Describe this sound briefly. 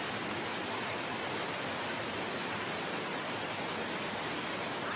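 Whitewater rushing over the steps of a low concrete weir in a river, a loud, steady rush.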